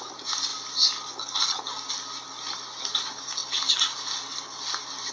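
A Blackview BV6000 smartphone's small built-in speaker playing back an outdoor video recorded with the phone's microphone gain raised in the engineering menu: a thin, hissy sound from the recording, now plainly audible.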